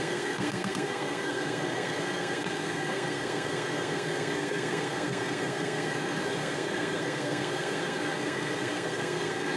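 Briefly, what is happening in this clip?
Steady hiss and faint hum of cooking on a glass-top hob. Chicken wings in sticky sauce are tossed in a nonstick pan, with a few light clacks of the spatula against the pan.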